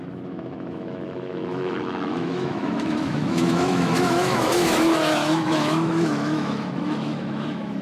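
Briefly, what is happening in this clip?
Two trophy trucks' V8 engines racing past at full throttle on a dirt course.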